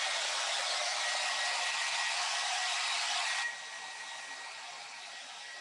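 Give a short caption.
Handheld hair dryer blowing, drying freshly brushed chalk paint, with a steady whine over the rush of air.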